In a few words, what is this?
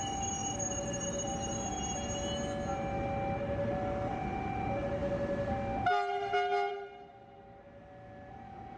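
locomotive horn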